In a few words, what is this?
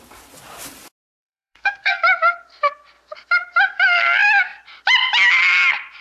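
animal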